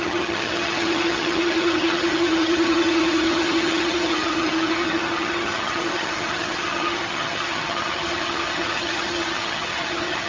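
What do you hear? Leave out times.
Airliner jet engines at taxi power: a steady rushing roar.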